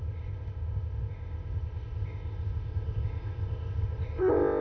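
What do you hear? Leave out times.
Amtrak train's locomotive horn sounding as the train approaches.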